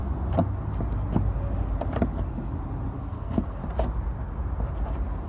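The plastic airbox lid of a Dodge Challenger SRT-8 is being pressed down and clipped shut over a new paper air filter. Five or six short, sharp plastic clicks and knocks come at irregular intervals over a low, steady rumble.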